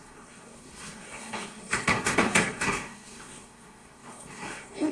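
Dishes being washed by hand in a stainless steel sink, with tap water running. A quick run of clinks and clatters comes about two seconds in.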